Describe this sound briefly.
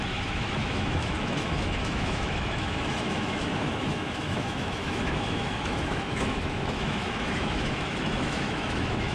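New Holland 570 small square baler and its Case IH Maxxum 5140 tractor at work baling hay, heard from the hay wagon hitched behind them. There is a steady, loud mechanical clatter of the machinery and the wagon's steel rack.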